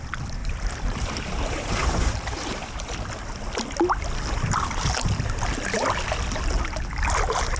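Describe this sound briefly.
Kayak paddles dipping and splashing.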